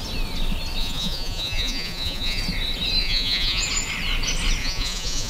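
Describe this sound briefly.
Several songbirds singing at once, many short chirps and whistles overlapping without a break.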